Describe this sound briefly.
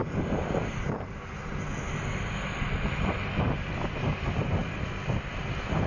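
Wind buffeting the microphone at the open window of a moving bus, over the bus running along the road.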